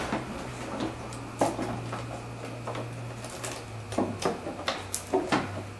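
Plastic engine air filter housing being handled as a new paper air filter is slid into the airbox: irregular clicks, taps and scrapes of plastic against plastic, over a low steady hum that fades near the end.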